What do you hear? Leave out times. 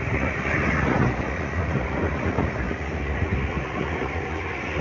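Motorcycle engine running at road speed, heard from on the bike, with wind noise on the microphone.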